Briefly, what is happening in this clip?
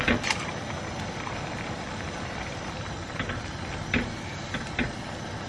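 A pot of soft tofu stew simmering on the stove with a steady low hiss, under light clicks and taps of utensils against the pot.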